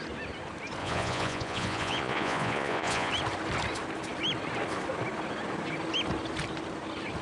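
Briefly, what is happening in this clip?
Wildlife ambience at a carcass by the water: buzzing insects and short bird chirps over a steady background.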